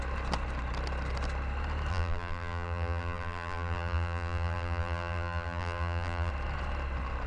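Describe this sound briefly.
Motorcycle engine running steadily while the bike rides over a rough dirt and stone track, with frequent knocks and rattles from bumps.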